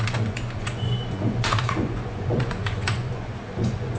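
Computer keyboard keys being pressed as digits are typed, a quick run of clicks near the start and a few louder single presses later, over a steady low hum.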